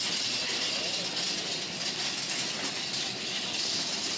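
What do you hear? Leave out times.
Shopping carts and busy store clatter: a steady rattling noise dotted with many small clicks and knocks, carts rolling over a tile floor.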